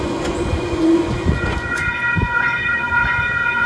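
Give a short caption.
NSW TrainLink H-set (Oscar) electric train running into the platform, with wheel knocks and rumble.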